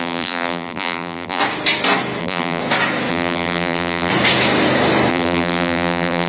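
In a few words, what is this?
extruder machine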